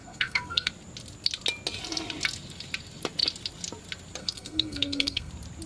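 Cassava patties frying in shallow oil in a wok, the oil crackling and popping irregularly as each patty is laid in.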